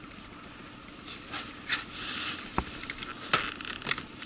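Handling noise in an inflatable boat while a hooked fish is fought beside it: a few sharp knocks and scrapes, with a brief hiss about two seconds in.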